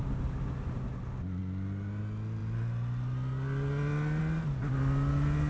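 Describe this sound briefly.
Motorcycle engine running on the move over wind noise. Its note holds steady for long stretches.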